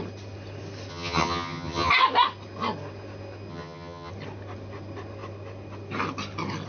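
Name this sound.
puppy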